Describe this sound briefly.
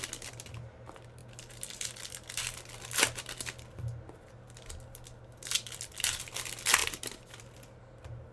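Foil wrappers of trading card packs crinkling and tearing as they are ripped open by hand, in irregular rustles and short rips. A low steady hum runs underneath.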